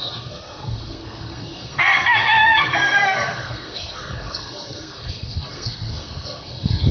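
A rooster crowing once, about one and a half seconds in, a single call lasting about a second and a half, with faint bird chirps around it and a low thump near the end.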